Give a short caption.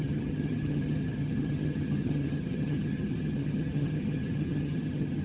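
Jet airliner cabin noise during the climb after takeoff: a steady, even roar of engines and airflow, with a faint steady whine above it.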